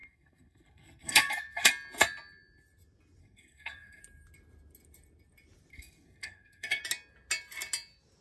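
Steel car jack stand being set: metal clinks and clanks as its ratcheting arm is raised and the locking pin put in, each ringing briefly. A cluster of three clanks comes about a second in, one about three and a half seconds in, then a rattling run of clinks near the end.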